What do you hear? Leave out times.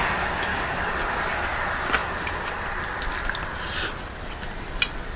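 Close-up eating sounds: soft chewing with scattered small clicks of a fork against a plate.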